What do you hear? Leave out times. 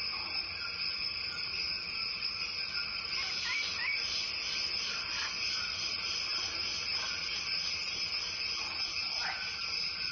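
Chorus of insects: a steady high-pitched trilling with a faster pulsing shrill above it, and scattered short lower calls.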